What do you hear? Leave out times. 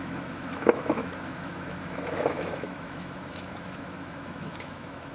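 Distant motor vehicle running, a steady low hum that slowly fades.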